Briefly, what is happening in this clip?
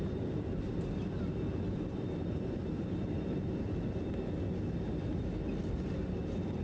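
Airbus A320 cabin noise heard from a window seat over the wing: a loud, steady rumble of the jet engines and rolling as the airliner lines up and begins its takeoff roll. A few faint knocks come from the wheels.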